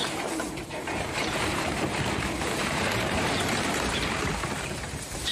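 Hay and a woven plastic feed sack rustling as hay is pulled out by hand and dropped into a sheep feeder.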